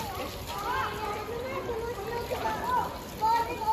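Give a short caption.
Indistinct chatter of onlookers, children's voices among them, with no words clear.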